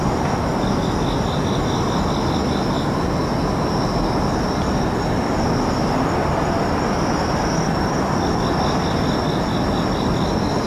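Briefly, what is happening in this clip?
Night insects calling, crickets among them.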